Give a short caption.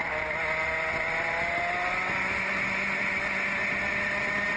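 Racing kart engine heard from on board at racing speed, its pitch dropping off into each corner and climbing back up on the exits, over and over through the lap.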